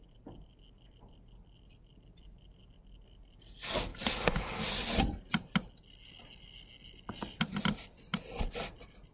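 A loud rubbing, scraping noise lasting about a second and a half around the middle, followed by a few sharp clicks and then a cluster of clicks and knocks near the end.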